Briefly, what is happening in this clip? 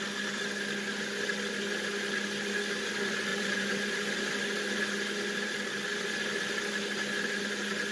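Countertop blender running steadily with a constant pitch, puréeing boiled orange peel with olive oil.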